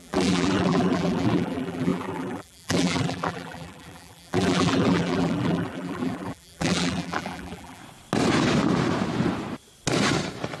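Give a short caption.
4-inch canister firework shells fired one after another.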